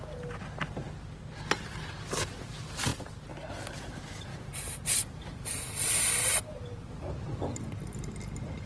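A few light plastic clicks and taps, then two short hisses about five seconds in and a louder hiss lasting about a second: a squeeze bottle of outboard gear oil being fitted into the lower unit's fill hole and squeezed, hissing at the nozzle.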